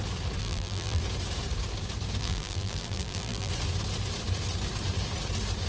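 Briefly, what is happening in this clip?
Steady road and tyre noise inside a car's cabin at highway speed on a wet road: a low rumble under an even rushing hiss, with rain on the windscreen.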